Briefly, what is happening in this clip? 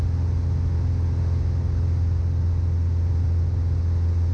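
Piper PA-28-161 Warrior II's four-cylinder Lycoming engine and propeller running steadily in flight, heard inside the cabin as a loud, even, deep drone with a few steady overtones.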